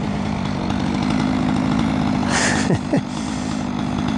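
Chainsaw running steadily at cutting speed while a felling notch is cut into the trunk of an apple tree, with two short sharp sounds about three seconds in.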